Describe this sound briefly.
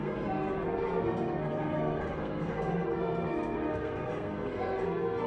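Bells ringing continuously, many overlapping ringing tones at a steady level.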